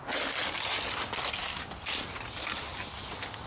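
Footsteps on dry fallen leaves: a few irregular steps of someone walking around a truck.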